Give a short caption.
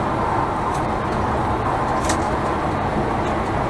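Steady road and engine noise inside the cabin of a MAN Lion's Coach cruising at motorway speed.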